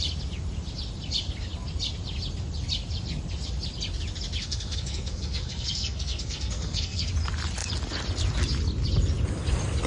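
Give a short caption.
Small birds chirping in quick repeated notes over a steady low outdoor rumble.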